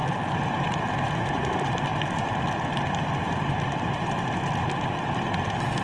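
Steady underwater ambient noise: an even hiss with a low hum underneath and a few faint scattered clicks.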